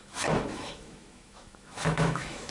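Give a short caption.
Kitchen knife cutting blanched, peeled tomatoes in half on a wooden cutting board.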